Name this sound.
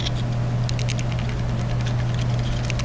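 phone parts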